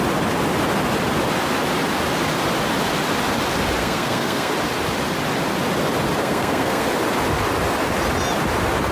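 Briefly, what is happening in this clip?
Small ocean waves breaking and washing up a flat sandy beach: a steady rushing surf that swells and eases as the waves come in.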